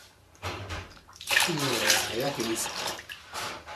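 Bath water splashing and sloshing in a tub as a toddler plays with a plastic cup, with a voice rising and falling in pitch over the splashing for about a second in the middle.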